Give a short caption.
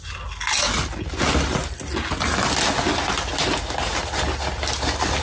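A person chewing crunchy wavy potato chips, with irregular crisp crunches and a few sharper cracks along the way.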